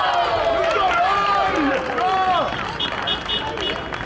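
Several voices shouting and cheering at once just after a goal, loudest in the first two and a half seconds and then dying down. Near the end come a few sharp claps and four short high pips in quick succession.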